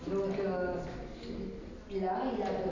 Brussels, Rue Haute, Art & Marges Museum